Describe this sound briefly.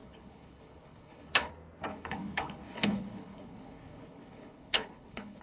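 A high-lift jack and its steel handle being worked against a tyre sidewall while breaking the bead: a handful of sharp, irregular metal clicks and clunks.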